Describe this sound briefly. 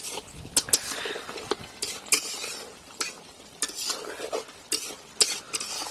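A metal spatula stirring chicken and potato curry in a metal kadai: irregular scraping and clinking of metal on metal, over a low sizzle of the curry cooking.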